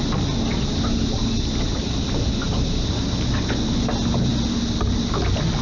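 A steady high-pitched insect drone over a low even rumble of wind and water, with a few light clicks and knocks of gear in the aluminium boat.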